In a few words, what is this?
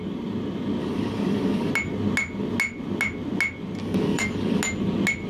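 hammer on anvil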